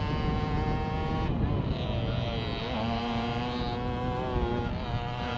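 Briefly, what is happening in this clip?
Small two-stroke racing moped engine heard from onboard, revving hard: its pitch climbs through each gear and drops back again and again at the shifts and when the throttle is eased for the bends.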